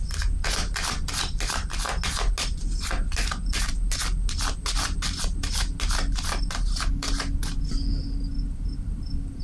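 A deck of tarot cards being shuffled by hand: quick, slightly irregular snapping clicks, about three to four a second, that stop about seven and a half seconds in. After that a cricket chirps faintly in short, evenly spaced pulses.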